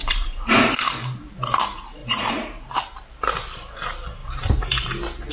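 A person chewing raw broccoli, crisp crunches coming at an irregular pace.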